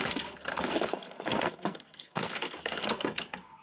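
Metal hand tools clinking and rattling against each other as a tool case is rummaged through, in several short bursts of clatter.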